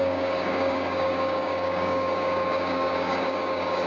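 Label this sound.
winch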